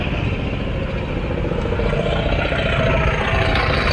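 Road and engine noise of a moving car, heard from inside the cabin by a dash cam; a steady rumble that swells slightly near the end.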